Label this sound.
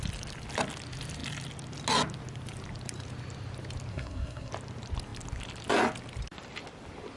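cooking pot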